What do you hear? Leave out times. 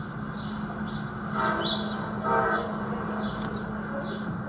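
Two short blasts of a model train's horn sound.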